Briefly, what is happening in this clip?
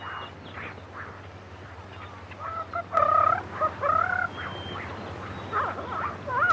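Jungle bird and animal calls.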